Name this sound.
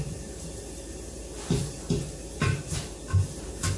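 spice bottle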